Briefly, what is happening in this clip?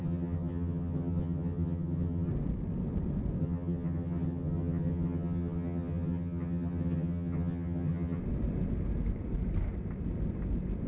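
Cabin noise of an Airbus A320 airliner moving on the ground: a steady jet-engine roar and rumble.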